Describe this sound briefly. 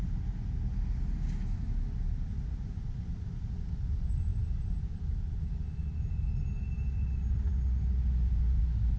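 Steady low rumble of road traffic.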